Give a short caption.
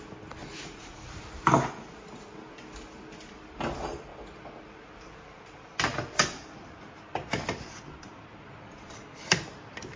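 Scattered clicks, taps and light metallic clatter of small parts and tools being handled.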